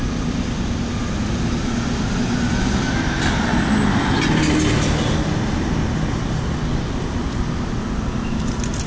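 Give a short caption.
Street traffic noise beside a city road.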